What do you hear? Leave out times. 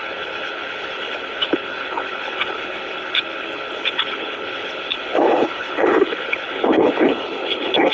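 Scattered knocks, scrapes and rustles from a crew member handling the fabric cover and fittings of an open hatch on the International Space Station, heard over the steady hum of the station's equipment.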